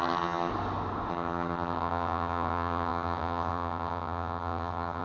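Steady traffic noise from cars and trucks passing on a multi-lane highway, a little louder about half a second in.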